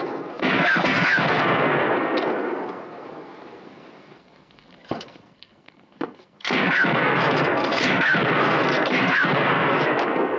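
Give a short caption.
Rifle shots from a Winchester lever-action rifle, fired in two quick runs of several shots each, every shot echoing away.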